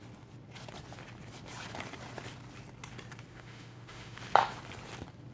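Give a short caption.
Rustling and scuffing of a quilted fabric wallet being pushed into the zippered compartment of a quilted crossbody bag, its paper hang tag crinkling.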